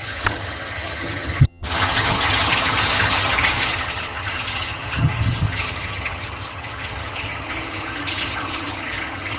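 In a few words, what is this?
rain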